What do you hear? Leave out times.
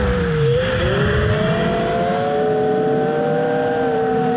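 FPV multirotor drone's motors and propellers whining steadily, heard from the onboard camera as several close tones over a low buzz.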